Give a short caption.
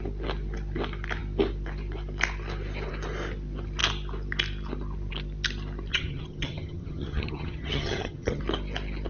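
Close-miked mouth sounds of eating fried pakoras and samosas dipped in ketchup, with crisp crunching bites and chewing.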